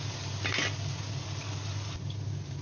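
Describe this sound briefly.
Potato chunks sizzling as they fry in oil in a non-stick wok, being turned with a spatula and chopsticks.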